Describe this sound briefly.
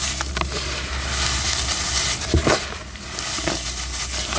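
Dry black sand being crumbled by gloved hands: a steady gritty rustle of powder pouring and rubbing, broken by about seven sudden louder crunches as packed chunks break apart.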